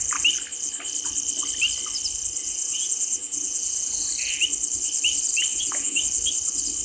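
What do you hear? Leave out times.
Night chorus of crickets trilling steadily at a high pitch, with short, falling chirps scattered throughout.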